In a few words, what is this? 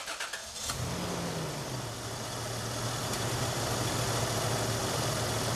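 truck engine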